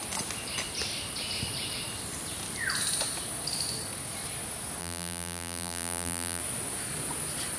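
Outdoor ambience: a steady high insect drone, with a couple of short bird chirps about two and a half to three and a half seconds in, one of them falling in pitch. A few faint clicks and scrapes of hand work on vegetables sound underneath.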